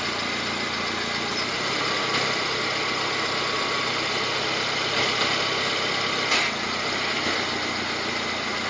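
Clark forklift engine running steadily as the forklift lifts a car on its forks. A brief knock sounds right at the start and another about six and a half seconds in.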